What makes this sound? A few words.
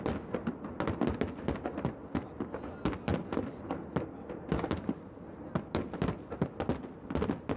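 fireworks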